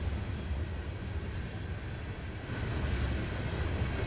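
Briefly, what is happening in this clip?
Freight train of covered hopper cars rolling past close by: a steady rumble of steel wheels on the rails with clickety-clack, swelling briefly a few times.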